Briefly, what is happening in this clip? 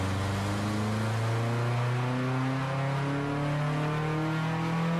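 Subaru WRX STI's turbocharged 2.5-litre flat-four running under load on a chassis dyno, revs rising and falling.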